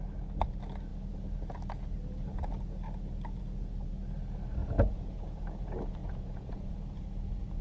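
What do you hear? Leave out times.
Steady low mechanical hum, as from a small fan or motor running close to the microphone.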